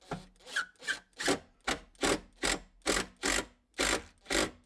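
Hand ratchet tightening the bolt of a car battery's hold-down bracket: about a dozen short ratcheting strokes, two to three a second.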